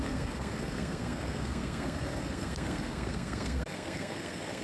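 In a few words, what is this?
rain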